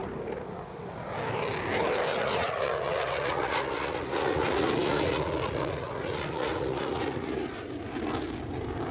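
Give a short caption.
RAF Eurofighter Typhoon's twin Eurojet EJ200 jet engines running with afterburners lit through a display manoeuvre: a loud, continuous jet rumble that swells and fades as the aircraft turns and passes, its pitch sweeping as it goes.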